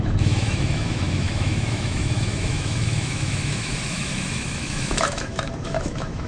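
Bicycle rolling along a concrete lane: a steady rolling and rattling noise with ratcheting clicks from the freewheel, and a short run of sharper clicks and knocks about five seconds in.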